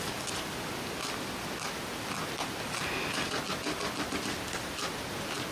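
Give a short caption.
Felting needle stabbing wool into a foam felting pad.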